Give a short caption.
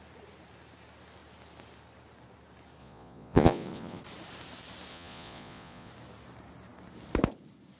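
Black-powder trail hissing as it burns toward two rows of bullet bomb firecrackers.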